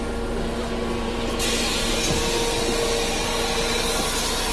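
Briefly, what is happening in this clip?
MAN Lion's City 12C Efficient Hybrid bus humming steadily with two steady tones.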